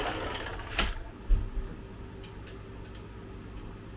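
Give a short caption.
Plastic grocery bags rustling as they are handled and unpacked, with several sharp knocks and thumps.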